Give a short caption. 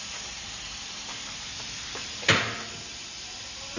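Air-fed spray gun hissing steadily as it sprays underbody coating onto a car's underside, with a few sharp clicks.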